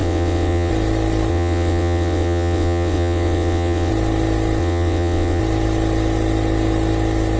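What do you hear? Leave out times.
ATI 2i aerosol photometer's internal sampling pump running with a steady hum made up of several even tones.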